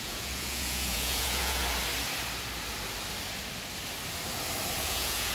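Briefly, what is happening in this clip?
Rain falling steadily, with cars passing on the wet road several times, their tyres swishing through the water.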